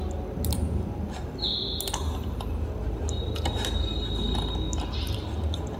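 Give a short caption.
Computer mouse clicking now and then, scattered single clicks, over a faint steady low hum.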